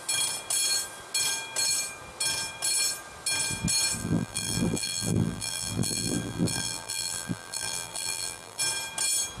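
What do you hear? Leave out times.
Classic electric level-crossing bell ringing in quick, even strokes, the warning that a train is approaching.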